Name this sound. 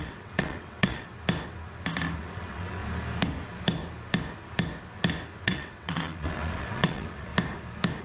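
hammer on anvil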